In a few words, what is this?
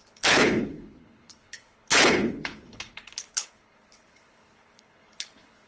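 submachine gun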